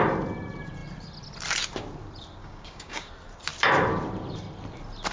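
A sharp knife cutting through a hanging lamb carcass, with two loud ripping cuts through meat and sinew, one just after the start and one about three and a half seconds in, and a few small knocks between them.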